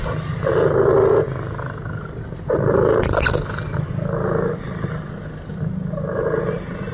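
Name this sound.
cat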